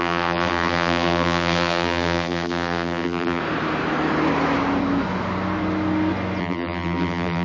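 Road traffic passing close by: engine hum and tyre noise swelling and fading, the engine note shifting pitch in steps.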